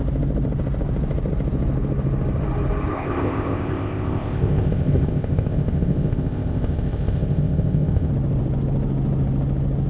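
Helicopter in flight: a steady engine hum with the rapid, even chop of the rotor blades.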